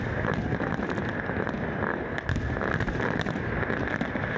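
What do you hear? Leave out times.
Aerial fireworks going off continuously: many sharp bangs and crackles of bursting shells, one after another, with no pause.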